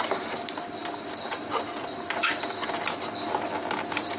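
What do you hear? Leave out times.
Plastic heater-housing parts of a Mercedes W123 being fitted and clipped together by hand: scattered light clicks and rubbing.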